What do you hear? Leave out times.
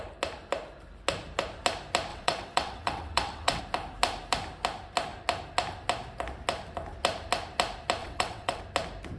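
Valve being hand-lapped into its seat in a Honda PCX 125 cylinder head with lapping compound.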